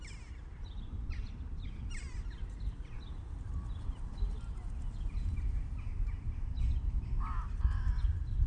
Tallinn, Oismae - inner circle
tallinn, oismae, housing area, ambience, birds, approaching thunderstorm
Tallinn, Estonia, 9 July 2011